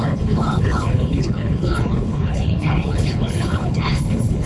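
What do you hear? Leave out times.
MTR K-train car running at speed, with a steady, loud low rumble of wheels and traction gear in the passenger saloon and passengers talking over it.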